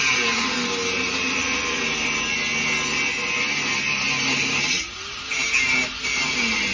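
A motor running steadily, its speed dipping and picking back up about four and a half seconds in.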